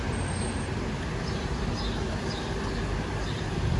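Steady city street traffic noise: a continuous hum of passing cars.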